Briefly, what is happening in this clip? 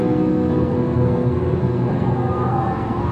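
Steady background hum of distant traffic, with faint held tones over it.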